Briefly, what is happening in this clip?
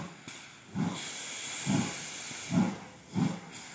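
MÁV class 424 steam locomotive.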